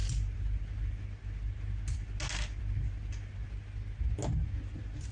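A few faint clicks and light taps of small metal parts as a Nokia N93 camera module is pried apart by hand and its pieces set down, the sharpest near the start and about two seconds in.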